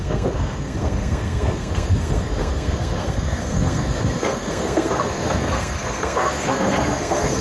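Steam train hauled by BR Standard Class 2MT locomotive 78018 rolling its coaches along a station platform, wheels clicking over the rail joints. Steam hisses steadily and grows louder near the end.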